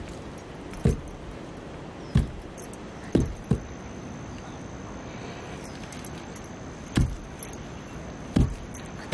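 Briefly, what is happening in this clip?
Long wooden pestle pounding in a tall wooden mortar.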